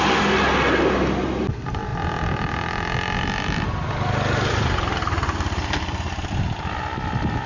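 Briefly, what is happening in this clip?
Bus engine running, growing steadily louder as the bus comes up the road. After a sudden change, another vehicle's engine runs with its pitch rising and falling.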